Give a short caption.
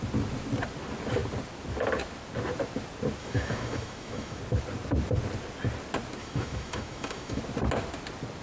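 Irregular clicks, taps and knocks of diagonal cutters working against the plastic trunk trim panel and its plastic retaining tab as the tab is pried up.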